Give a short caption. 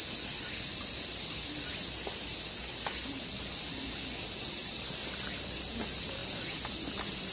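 Summer cicadas buzzing in a dense, continuous chorus: a loud, high, even hiss that holds steady without a break.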